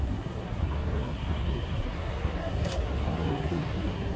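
Distant Boeing 747-400 taxiing, its jet engines giving a steady low rumble. Two sharp clicks, about three seconds in and near the end.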